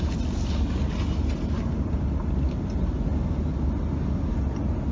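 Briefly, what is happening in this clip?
Steady low rumble inside a parked car's cabin, with a few faint ticks.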